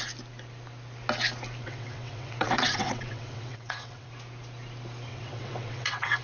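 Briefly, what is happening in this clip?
Wooden spoon scraping and knocking against a coated frying pan as stir-fried garlic scapes are scooped out onto a plate: a handful of short, separate scrapes and taps over a faint steady low hum.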